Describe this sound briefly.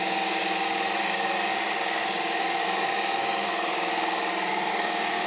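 A parting tool cutting into a wooden bowl blank spinning on a wood lathe: a loud, steady scraping cut over the lathe's steady whine, shaping a wedge-shaped recess for the chuck jaws.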